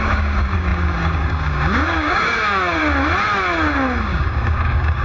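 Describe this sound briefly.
The engine of a winged micro sprint car at race pace, heard from on board. Its pitch rises and falls through the turns.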